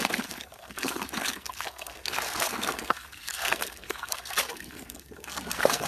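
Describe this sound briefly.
Water splashing and sloshing in irregular surges as a mud-caked toy school bus is dunked and swished about by hand to wash the mud off.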